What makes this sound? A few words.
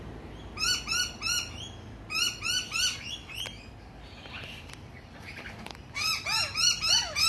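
bird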